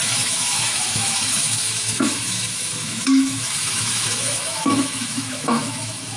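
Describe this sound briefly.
Liquid sizzling in a hot wok as Sprite is poured in over a whole chicken with soy sauce and calamansi, a steady hiss that slowly dies down. Several sharp knocks.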